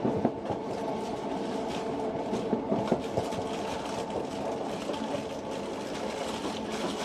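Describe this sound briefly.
Electric passenger train running at speed, heard from inside the carriage.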